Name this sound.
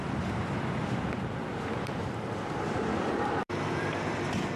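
ambulance siren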